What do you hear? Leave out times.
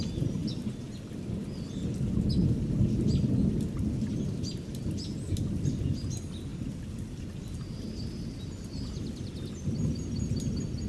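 Birds chirping and trilling throughout.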